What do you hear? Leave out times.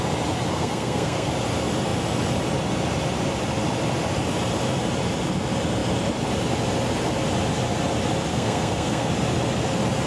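Steady drone of a single-engine light plane's engine and propeller, heard inside the cabin in flight.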